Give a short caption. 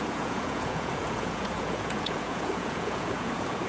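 Steady rushing noise like running water, with a few faint clicks scattered through.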